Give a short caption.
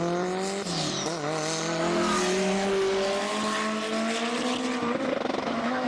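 Two high-powered cars, a turbocharged Honda S2000 and an Audi R8, accelerating flat out from a rolling start and passing by. Their engine notes rise in pitch through the gears.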